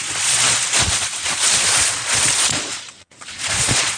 Cloth - rustle - heavy - snap - clothespin
Cloth movements with occasionnal clothespin (hanging laundry outside)